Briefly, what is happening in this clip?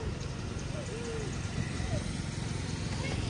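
Roadside outdoor ambience.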